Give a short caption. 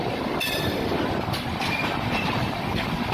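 Express train coaches running on the rails, heard from the coach doorway: a steady rumble with wheels clicking over rail joints and points.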